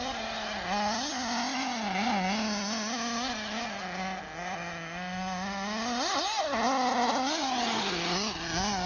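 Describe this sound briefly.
Small nitro engine of a radio-controlled off-road car revving hard and easing off again and again as it is driven round a dirt track, its pitch rising and falling with the throttle, with a couple of brief drops where the throttle is let off.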